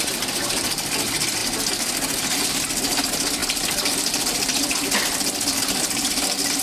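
Water gushing from a hose into a plastic-bottle water turbine and splashing against its spinning paddle wheel. Under it runs a steady whirr from the turning shaft and the small washing-machine motor it drives as a generator.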